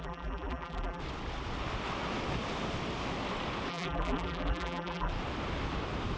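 Ocean surf washing and breaking against a rock jetty, with wind buffeting the microphone in a steady low rumble.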